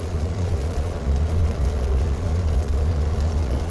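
Flatbread with egg frying in a nonstick pan: a gentle, steady sizzle over a low rumble.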